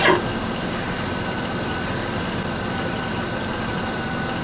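Safari vehicle's engine idling steadily. Just after the start, a brief sound sweeps down in pitch from high to low.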